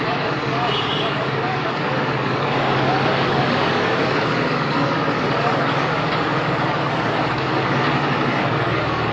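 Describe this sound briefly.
Tata tipper truck's diesel engine running steadily close by.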